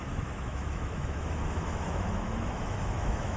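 Steady rain falling on a wet parking lot and parked vehicles, an even hiss with a low rumble underneath.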